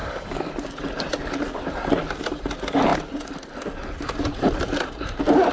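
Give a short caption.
Mountain bike ridden over a rough dirt forest trail: tyres rolling on dirt and gravel, with the bike rattling over bumps throughout.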